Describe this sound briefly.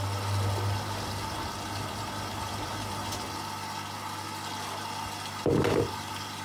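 Hotpoint Liberator 1826 washing machine running through its cotton 40 wash with a steady hum.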